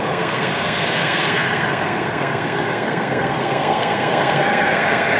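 Jet aircraft engines running: a steady whine over a rushing hiss, growing a little louder toward the end.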